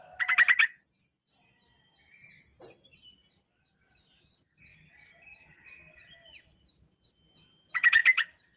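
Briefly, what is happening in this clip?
Yellow-vented bulbul (trucukan) calling.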